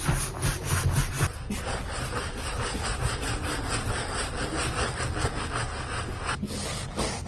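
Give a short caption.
A bristle shoe brush rubbed quickly back and forth over leather boot uppers, buffing leather balm into the leather: a fast, continuous rubbing.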